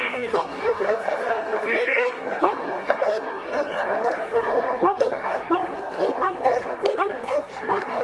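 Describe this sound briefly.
A dog barking repeatedly, with people's voices talking throughout.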